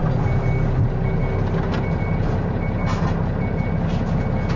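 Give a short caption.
Nissan Diesel Space Runner city bus's diesel engine running with a steady low rumble.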